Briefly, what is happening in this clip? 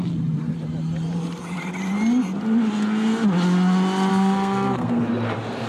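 Rally cars, among them a Mitsubishi Lancer Evolution X and a Peugeot 208, driven flat out on a stage. The engines rev hard and drop sharply at each gear change, over and over, as successive cars pass.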